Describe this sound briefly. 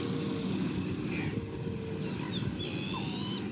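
Pheasant-tailed jacanas calling in a wetland: scattered short gliding notes.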